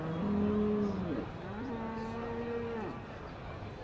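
Limousin cattle mooing: two long moos, the first rising in pitch and then dropping away, the second steadier and held for over a second.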